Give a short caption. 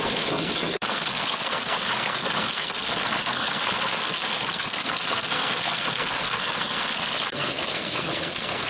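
Heavy rain and hail falling hard on grass and pavement: a loud, steady hiss of impacts.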